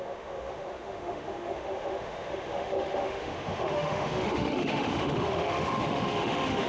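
Class 323 electric multiple unit approaching on the rails and running past close by. It grows steadily louder and is loudest as it comes alongside, about four and a half seconds in.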